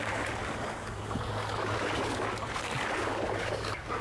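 Shallow water splashing as a hooked catfish thrashes at the shoreline while being reeled in, over small waves washing on a sandy beach. The splashing grows louder from about halfway through, with a steady low hum underneath.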